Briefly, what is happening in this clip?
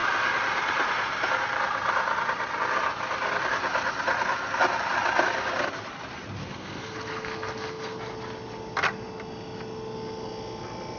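Guillotine bandsaw blade cutting through a nested stack of galvanized sheet-metal hollow vanes.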